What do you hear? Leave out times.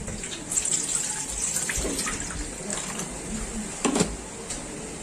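Water splashing in a stainless steel cooking pot.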